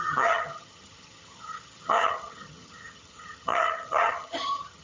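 A dog barking about five times at irregular intervals, single short barks.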